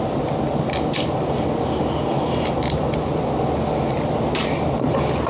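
Boiled snow crab being picked apart and eaten by hand: a few short, sharp clicks and cracks of shell scattered over a steady low background noise.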